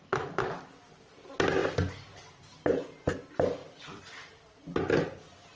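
Plastic mixing bowl knocked against the rim of another plastic bowl to tap out flour: about nine sharp knocks, spaced unevenly, some in quick pairs.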